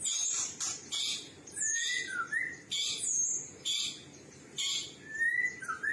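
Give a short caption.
White-rumped shama (murai batu) singing: a fast run of short, sharp, high-pitched notes, broken by brief whistled slurs.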